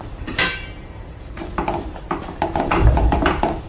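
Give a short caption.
Wooden spatula knocking and scraping against a steel pan while stirring thick semolina kesari, a series of short clinks and knocks.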